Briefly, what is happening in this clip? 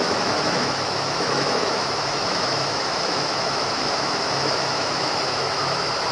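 Rain falling steadily, an even unbroken hiss.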